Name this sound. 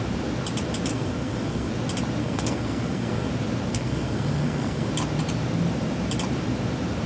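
computer mouse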